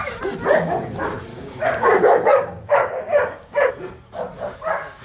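Rottweilers barking repeatedly, about two to three barks a second.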